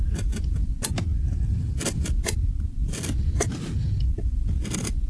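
Craft knife blade scoring 2 mm construction card along a steel rule: a run of short, faint scratches and clicks, about a dozen, irregularly spaced, over a low rumble.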